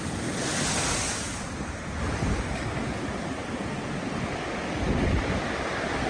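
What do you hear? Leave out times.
Storm surf: heavy waves breaking and washing up the beach, with strong wind buffeting the microphone.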